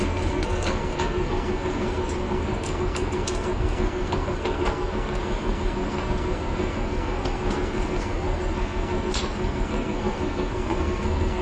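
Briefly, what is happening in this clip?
Hero Xtreme 200 motorcycle's single-cylinder engine idling steadily.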